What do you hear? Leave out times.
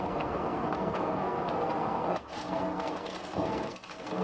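GRUENN twin-shaft claw-tooth shredder crushing and splintering branches and green plant material: a dense, continuous crackle of breaking wood over a steady hum.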